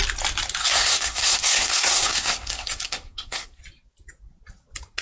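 Trading-card pack wrapper being torn open and crinkled, followed by a few light clicks and taps as the cards are handled.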